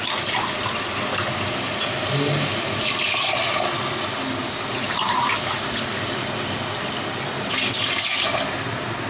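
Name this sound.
water pouring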